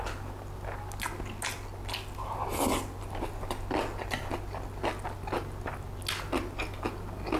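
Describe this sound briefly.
A person eating chewy cold spicy noodles (jjolmyeon) close to the microphone: wet chewing with many small mouth clicks, broken by several long noisy slurps of noodles.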